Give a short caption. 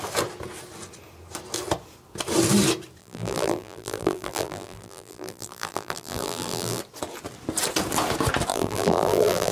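Foil-backed neoprene insulation sheet being handled, rubbed and pressed by hand onto the metal body panels, an irregular scratchy rubbing and crinkling.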